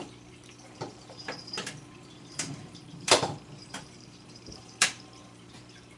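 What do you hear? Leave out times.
Irregular light taps and clicks of cats batting and chasing a small toy across a tile kitchen floor, the toy knocking against hard surfaces, over a steady low hum.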